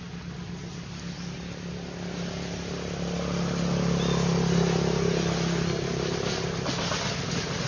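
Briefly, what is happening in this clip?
Road traffic going by.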